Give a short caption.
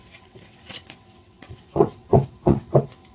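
Light knocks from a tarot card deck being handled on the table.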